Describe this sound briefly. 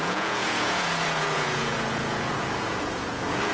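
Stock car's engine heard from inside the cockpit, its pitch rising and falling repeatedly as it accelerates and eases off.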